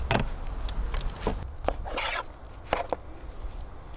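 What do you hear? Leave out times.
Large knife cutting through a raw lamb carcass on a wooden table: irregular knocks and scrapes of the blade against meat, bone and board, over a steady low rumble.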